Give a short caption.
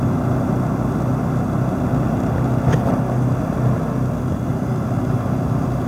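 Engine of a boom truck crane running steadily, growing gradually louder.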